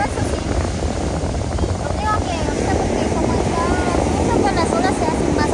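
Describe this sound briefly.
Steady rush of ocean surf breaking on the beach, mixed with wind buffeting the microphone.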